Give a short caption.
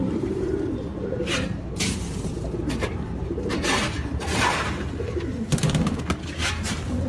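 A flock of domestic pigeons cooing together in a continuous low murmur, with several brief rustling bursts over it.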